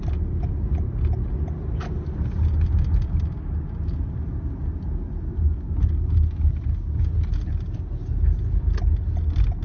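Road noise heard inside a moving car's cabin: a steady low rumble of engine and tyres, with light scattered clicks over it.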